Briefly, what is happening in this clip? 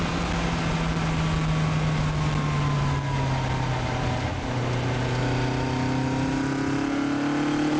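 Caterham Superlight 106's 1.6-litre K-series four-cylinder engine, on individual throttle bodies and a custom 4-2-1 exhaust, heard on board while driving. Its note climbs and falls again and again as the car accelerates and eases off.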